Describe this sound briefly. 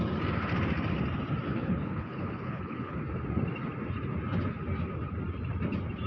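A bus running along a city road, heard from inside the cabin: steady engine and road noise.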